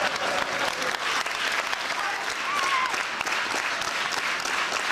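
Crowd applauding: dense, steady clapping from many hands, with a voice briefly calling out about three seconds in.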